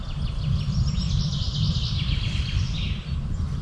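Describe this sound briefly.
Woodland songbirds singing, several overlapping songs with quick chirps and rapid trills, over a low rumble.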